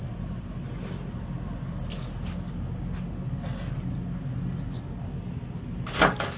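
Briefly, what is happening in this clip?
Metal grilling tongs clinking against a charcoal grill's wire grate and an aluminium foil pan as chicken is lifted and set down: a handful of sharp, separate clinks.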